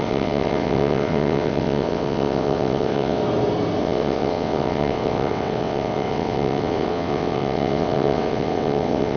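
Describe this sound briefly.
Steady hum of workshop background noise.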